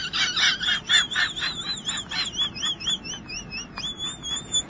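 A high whistle-like tone wavering quickly up and down, then settling on a short steady note, over a fast run of short clicks.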